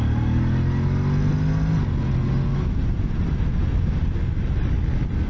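Honda NC750X parallel-twin engine rising in revs under acceleration for about three seconds, then sinking under heavy wind rush on the helmet-mounted microphone at road speed.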